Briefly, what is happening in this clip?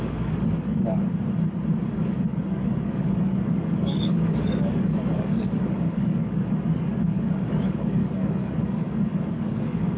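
Passenger train running, heard from inside the carriage: a steady low rumble with scattered light clicks and knocks, and people's voices in the background.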